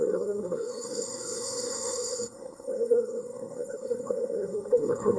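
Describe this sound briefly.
Scuba regulator breathing underwater, heard through a camera's underwater housing.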